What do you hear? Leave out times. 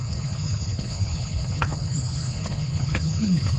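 Steady high-pitched insect chorus in forest, a constant two-toned drone, over a low rumble with a few faint clicks.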